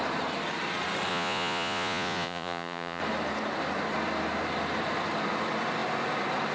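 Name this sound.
bus engine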